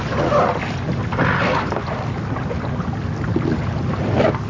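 Wind buffeting the microphone over sea water washing around an inflated life raft moored alongside a ship, with a few louder rushes of noise about half a second, a second and a half, and four and a half seconds in.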